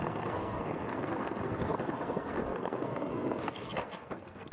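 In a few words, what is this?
skateboard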